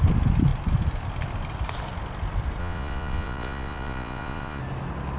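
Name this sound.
footsteps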